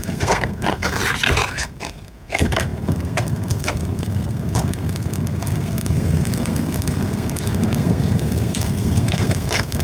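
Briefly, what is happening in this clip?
Close-up paper-crafting sounds: paper and sticker sheets crinkling and rustling, and small scissors snipping through paper, with many small clicks and crackles.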